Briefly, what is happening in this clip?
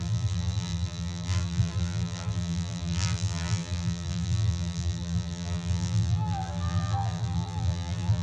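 A steady low rumble, such as a running engine or wind on the microphone.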